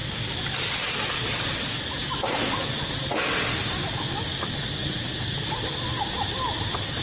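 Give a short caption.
Steady high-pitched insect drone.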